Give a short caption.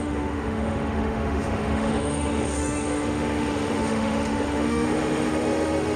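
Engine of a heavy-duty Ford work truck towing a loaded trailer, running steadily as it waits.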